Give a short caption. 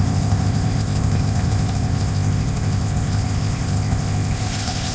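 1989 Mustang LX's 302 V8 on straight headers, running steadily while the car cruises, heard from inside the cabin.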